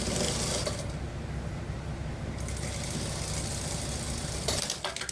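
Industrial single-needle sewing machine running steadily at speed, stitching a trouser waistband seam, with a few sharp clicks near the end.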